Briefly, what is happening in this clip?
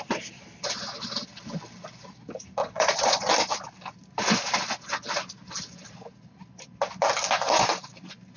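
Foil trading-card pack wrappers being torn open and crinkled by hand.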